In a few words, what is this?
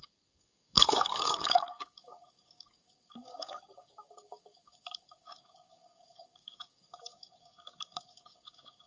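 splash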